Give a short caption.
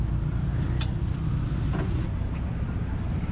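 Street traffic noise: a steady rumble of motorbikes and cars passing.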